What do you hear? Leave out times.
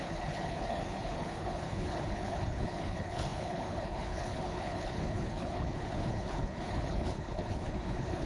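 Bakery dough-sheeting machine running steadily: its motor, belts and rollers give a continuous mechanical drone with a steady hum, and a few faint clicks now and then.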